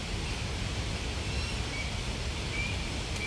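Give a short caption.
Outdoor ambience dominated by a steady low rumble.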